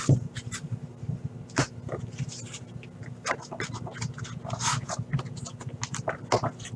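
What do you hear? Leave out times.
Hands handling a cardboard trading-card box and its packaging: scattered clicks, taps and rustles of card stock and plastic.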